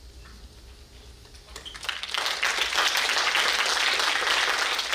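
Audience applause: quiet at first, then about two seconds in a crowd starts clapping and it quickly builds to steady, dense clapping.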